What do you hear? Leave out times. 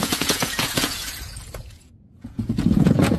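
A run of about six breaking, smashing crashes as objects dropped from a height burst on impact.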